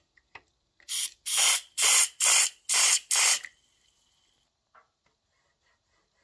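Six short bursts of DeoxIT contact-cleaner spray hissing through a red extension straw into a turntable's rotary switch to clean its contacts. Near the end, faint clicks as the switch knob is turned to work the cleaner in.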